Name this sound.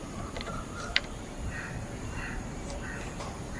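bird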